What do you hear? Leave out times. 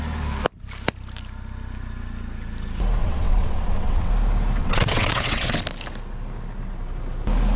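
Vehicle tyres rolling over and crushing objects, with the engine running low underneath.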